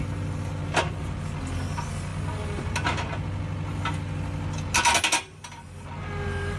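Hydraulic breaker on an excavator hammering on broken concrete and rock, over the steady drone of the machine's engine. A few sharp metallic clanks come through, loudest in a cluster about four and a half seconds in, after which the sound briefly drops away before resuming.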